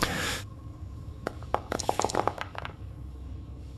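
Dice being rolled on a tabletop for a skill check: a brief rustle, then about a second of light, irregular clattering clicks.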